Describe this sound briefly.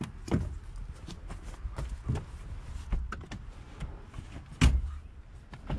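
Scattered knocks, clunks and rustling from a person climbing through the cabin of a 2021 Chevrolet Tahoe into the rear seats, with camera-handling rumble.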